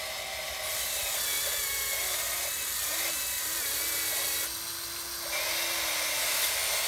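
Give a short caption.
Electric gear motors of a Huina 1580 RC excavator, clutches removed from its servos, whining as the boom, arm and bucket move.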